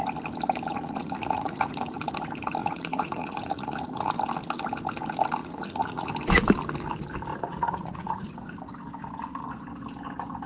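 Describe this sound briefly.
Single-serve coffee maker brewing into a mug: a few short clicks and knocks.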